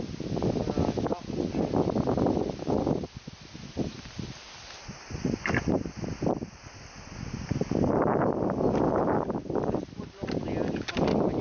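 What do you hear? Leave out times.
Wind buffeting the microphone in an uneven low rumble.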